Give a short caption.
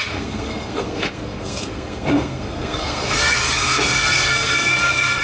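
Heavy rim-forming press working a steel truck-wheel rim ring.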